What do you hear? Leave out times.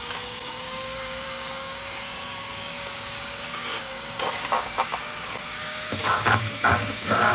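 Electric hand mixer running in a bowl of crumbly cookie dough.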